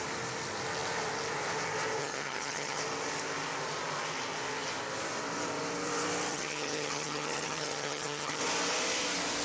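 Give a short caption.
Winged sprint cars' V8 engines running hard together in a pack on a dirt oval, a loud, steady blend of several engines with pitches rising and falling.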